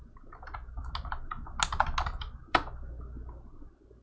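Typing on a computer keyboard: an irregular run of key clicks over a steady low hum.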